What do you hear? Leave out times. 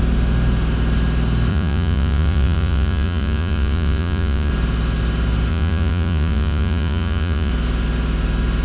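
Subaru Outback's flat-six engine idling steadily while warming up to open the thermostat and bleed the freshly refilled cooling system.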